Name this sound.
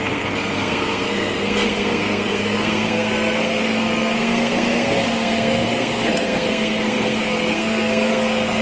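truck engine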